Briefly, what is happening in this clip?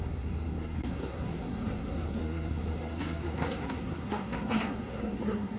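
Heavy diesel engines of a Shantui DH17 bulldozer and a crawler excavator running steadily.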